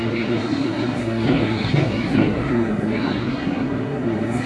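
Inside an R143 New York City subway car as the train starts pulling out of a station: a steady low hum from the car's motors and equipment, with the rumble of wheels on rails building as it gets moving.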